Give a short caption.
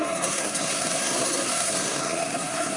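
Precision Matthews PM-935TV variable-speed knee mill spindle running steadily at about 800 RPM with a half-inch end mill: an even motor and drive whir with a couple of held tones.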